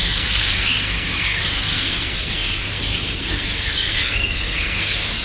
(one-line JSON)
{"title": "Passeig de la Sardana, Portbou, Girona, Spagna - PortBou walk day3", "date": "2017-09-28 19:20:00", "description": "Walk day on the trace of Walter Benjamin: same path as previous nigh walking (ee here) of previous night. start at Port Bou City Library at 19:20 p.m. of Thursday September 28 2017; up to Memorial Walter Benjamin of Dani Karavan, enter the staircases of the Memorial, crossing friends visiting the memorial, slow walk into the cemetery, sited on external iron cube of Memorial, in front of sea and cemetery, back to village.", "latitude": "42.43", "longitude": "3.16", "altitude": "13", "timezone": "Europe/Madrid"}